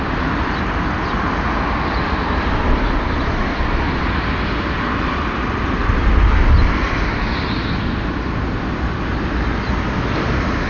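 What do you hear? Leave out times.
Airbus A340-300's four jet engines running at low taxi power.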